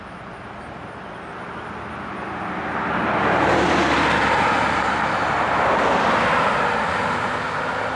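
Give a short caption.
Two vehicles passing by on the road, each a whoosh of engine and tyre noise that swells and fades.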